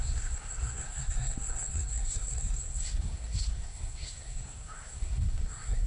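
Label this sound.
wind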